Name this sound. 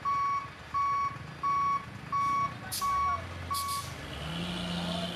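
reversing alarm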